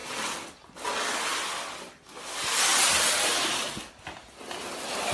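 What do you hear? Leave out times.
Cardboard box sliding and scraping across a smooth hard floor as it is pushed along with a cat inside, in several long scrapes one after another.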